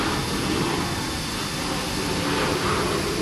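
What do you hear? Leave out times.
GE90-115B turbofan of a Boeing 777 on a ground run after a water wash, run to clear water held in the engine core.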